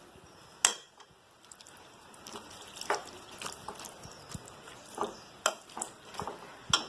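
Metal spoon scraping and clinking against a metal pan while stirring a thick curry paste into vegetables. A sharp clink comes about half a second in, then a run of lighter taps and scrapes from about halfway on.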